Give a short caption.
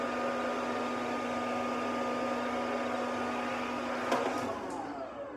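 Hair dryer on a hose running.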